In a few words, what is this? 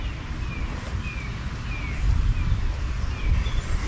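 bird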